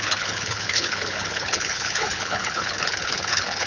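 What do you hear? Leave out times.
1920s McCormick-Deering corn binder running through standing corn, its chains, packers and gearing making a steady, rapid clicking clatter, with the towing vehicle's engine running low underneath.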